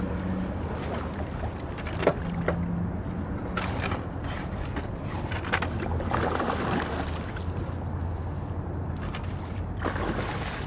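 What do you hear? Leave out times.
Knocks and scrapes of a long-handled fishing landing net and gear against a concrete river wall, with a couple of longer rushes of water sloshing, over a low steady hum.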